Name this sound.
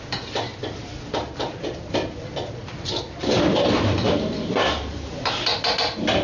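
utensils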